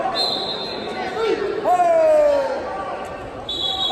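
Wrestling shoes squeaking on the vinyl mat as the wrestlers scramble. There is a high squeak near the start, a longer squeak that falls in pitch about two seconds in, and another high squeak near the end.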